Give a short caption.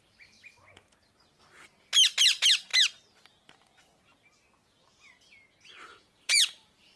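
Rose-ringed parakeet screeching.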